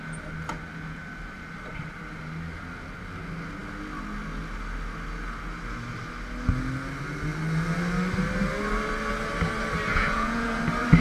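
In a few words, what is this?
go-kart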